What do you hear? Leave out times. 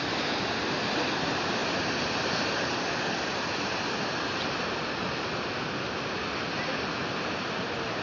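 Bhotekoshi River in flood, a fast muddy torrent rushing past in a loud, steady wash of water.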